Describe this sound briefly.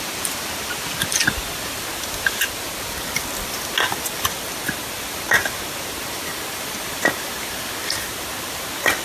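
Split firewood clacking as pieces are set down and stacked one at a time.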